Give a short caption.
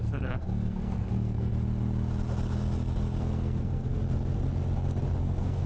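A 2006 Ducati Monster 620's air-cooled L-twin engine running steadily at highway cruising speed, with wind noise on the microphone.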